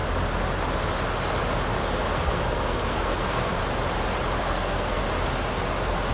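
Steady rushing of whitewater river rapids, an even noise of water with no breaks.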